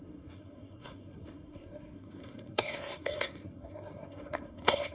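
A metal spoon scraping and clinking against a ceramic plate as chopped fruit is pushed off it into a bowl of whipped cream. It is mostly quiet at first apart from a faint steady hum, then a few short scrapes and clicks from about halfway.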